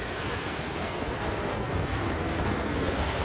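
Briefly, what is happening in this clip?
Steady wind rush on the microphone of a camera riding on a moving motorbike, mixed with road noise, with no clear engine note.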